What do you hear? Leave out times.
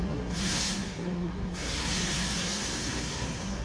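EMU900 electric commuter train standing at the platform, letting out two hisses of compressed air from its air brakes.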